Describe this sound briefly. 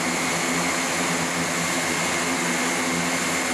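Airbus A400M transport's turboprop engines running on the ground with the propellers turning: a loud, steady drone with a whine and several steady tones.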